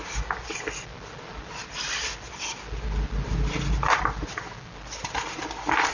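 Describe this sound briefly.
Hands crushing dry sand-cement lumps and rubbing the gritty powder in a plastic tub.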